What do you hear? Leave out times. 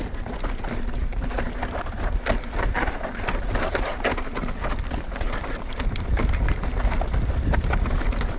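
Mountain bike rolling fast over rocky, dusty trail and loose gravel: a steady low rumble of the tyres with constant clatter and ticking of stones and the bike's parts.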